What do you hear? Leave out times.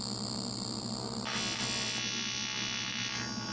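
AC TIG welding arc on 6061 aluminium, buzzing steadily with a hiss as filler rod is fed into a hole over a copper backer.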